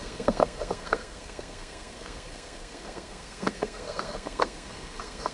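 Hand pressing and working a round hatch cover into its opening on a plastic kayak hull: faint rubbing and a few small clicks, in a cluster about half a second in and again around three and a half to four and a half seconds in.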